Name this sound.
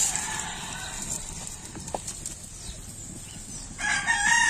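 rooster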